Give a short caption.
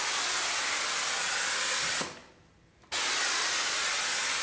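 A few clicks and knocks as a microfibre cover is fitted onto a cleaning head.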